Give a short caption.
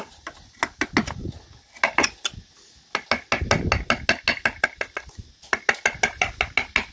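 Wood-carving chisel struck with quick, light mallet taps as it cuts into the wood.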